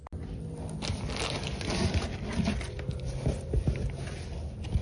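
Clothes and socks rustling as they are handled in a cardboard box, with a few light knocks and taps from the box and the phone being moved about.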